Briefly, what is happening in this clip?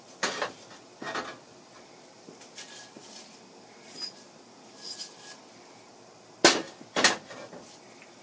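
Engine block and metal tools being handled on a workbench: scattered clanks and knocks with small clicks between.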